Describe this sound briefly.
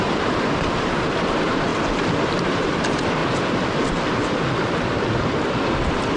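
Steady rushing of river water, with a few faint ticks scattered through it.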